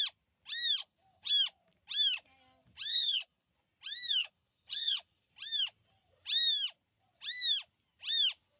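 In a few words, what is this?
kitten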